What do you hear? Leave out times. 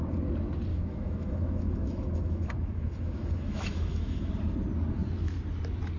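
Small outboard motor on a fishing skiff running steadily at low speed, a constant low hum and rumble, with a few light clicks over it.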